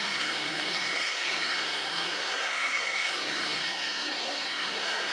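Handheld electric drum polisher running at full speed with its drum scrubbing across a bare aluminum boat hull: a steady motor whine over a loud rasping scrub. It is smoothing out swirl marks in the metal ahead of painting.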